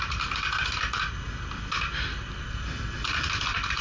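Typing on a computer keyboard. A quick run of keystrokes comes first, then a single keystroke about two seconds in, then another fast run near the end.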